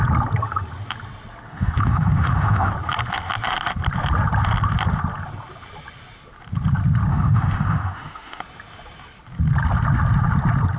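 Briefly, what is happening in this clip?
A scuba diver's exhaled breath bubbling out of the regulator underwater.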